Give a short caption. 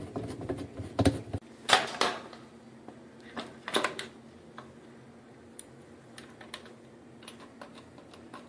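Hard plastic clicks and clatter as a GE Profile dishwasher spray arm is handled and fitted on its wire rack.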